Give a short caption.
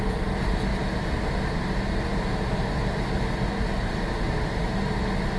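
Building ventilation running with a steady hum and rush of air.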